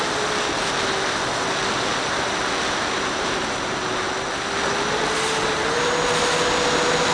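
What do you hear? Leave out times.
Onboard sound of a Banana Hobby P-38 radio-controlled model plane in flight: the electric motors' whine rises and falls in pitch with the throttle, over a steady rush of wind across the camera.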